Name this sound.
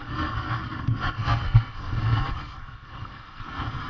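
wind noise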